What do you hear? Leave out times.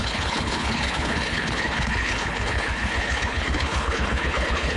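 A garden-scale model goods train running on its track.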